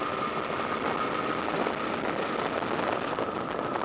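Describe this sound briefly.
Motorcycle engine running while the bike is ridden, with wind rushing past.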